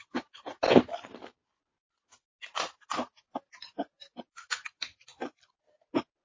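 Close-up crunching and chewing of crisp fuchka (panipuri) shells, with a loud crunch about half a second in, then a run of short, sharp crackles as another hollow shell is cracked open and filled with spiced potato from a spoon.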